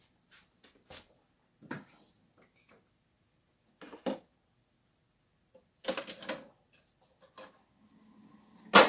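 Clicks and knocks of a ceramic mug being set down and a single-serve pod coffee maker's lid being handled, ending in one loud clunk near the end; a low steady hum comes up just before it.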